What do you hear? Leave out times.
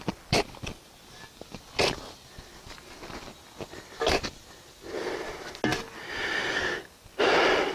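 Steel shovel scooping dry, crumbly clay soil and tipping it into a hole.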